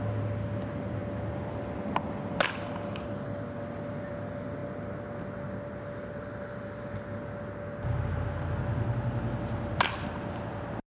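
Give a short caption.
Baseball bat hitting pitched balls in batting practice.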